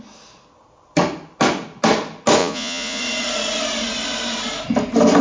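Four quick hammer knocks on a flat-pack drawer panel, about half a second apart. Then a cordless drill-driver runs steadily for about two seconds, driving a screw into the drawer, and a short louder burst follows near the end.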